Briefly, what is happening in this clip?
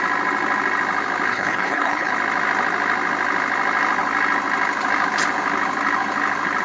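Tractor's diesel engine running steadily while driving, heard from inside the cab.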